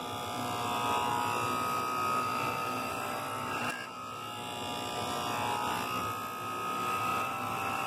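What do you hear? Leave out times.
Corded electric hair clippers buzzing steadily while shaving a head of thick hair, the sound swelling and dipping as they move across the scalp.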